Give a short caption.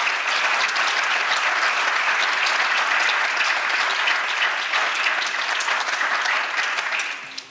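Audience applauding.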